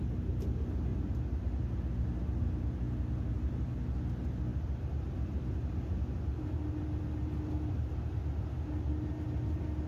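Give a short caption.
Inside a Mercedes-Benz coach, the engine and running gear give a steady low rumble.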